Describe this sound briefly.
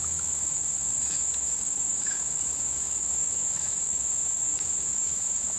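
Steady high-pitched drone of forest insects, such as cicadas or crickets.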